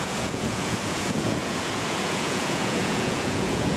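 Boeing 737's twin jet engines running as the airliner moves along the runway: a steady rushing noise that grows slightly louder toward the end.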